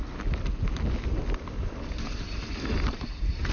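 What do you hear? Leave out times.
Mountain bike riding fast down a dirt forest trail: wind buffeting the microphone, tyres rolling over dirt and dry leaves, and frequent knocks and rattles from the bike over bumps.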